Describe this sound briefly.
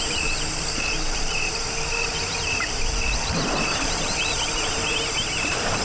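Hippos grunting and honking low at dusk over a steady, pulsing high chorus of night insects.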